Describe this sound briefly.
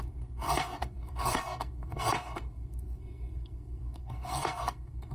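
Kitchen knife slicing a carrot into rounds on a wooden cutting board.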